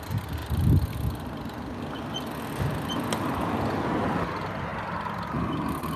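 Bicycle rolling along an asphalt street: a steady rolling noise with a few low knocks in the first second.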